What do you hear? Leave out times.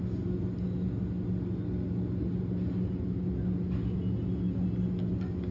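A steady low mechanical hum, even in level throughout, with a strong low tone.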